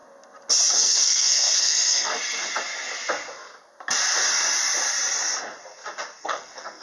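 Compressed air hissing out of a 115 series electric train's pneumatic system in two loud bursts, about half a second in and about three and a half seconds in, each lasting one to two seconds. A few short knocks and clicks come between and after them.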